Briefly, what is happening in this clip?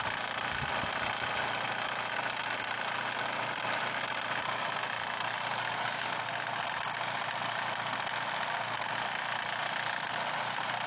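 Mamod SP4 model steam engine running steadily at speed, belt-driving a Wilesco toy cement mixer: a fast, even ticking over a steady hiss, with little of the usual Mamod rattle.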